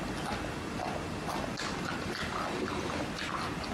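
Fresh cucumber being chewed close to the microphone: a handful of crisp, irregular crunches.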